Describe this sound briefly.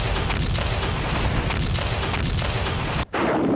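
Battle sound track.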